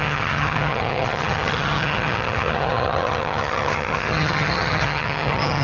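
Echoing voices of players and spectators in a sports hall, with dull thuds of a volleyball being served and passed.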